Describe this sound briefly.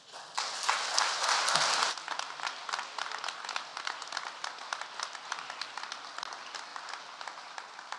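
Audience applauding.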